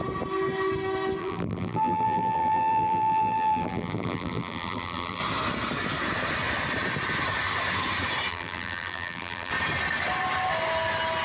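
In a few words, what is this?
train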